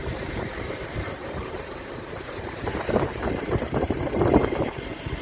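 Rumbling outdoor noise of wind on a phone's microphone, with many irregular crackles. It swells louder about three seconds in and again near the end.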